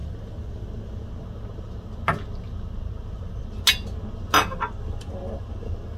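A metal ladle clinking against a glass jar and the rim of a pot as mushrooms are spooned into the jar. There are four short, sharp clinks, and the loudest comes about three and a half seconds in.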